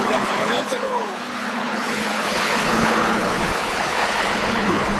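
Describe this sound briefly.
A city bus's engine running as it pulls in to the stop and idles while passengers board, over steady street traffic, with people's voices mixed in.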